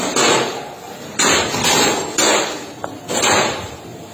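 Heavy blows smashing a motorbike: six sharp cracks in about four seconds at an uneven pace, each ringing briefly as it fades.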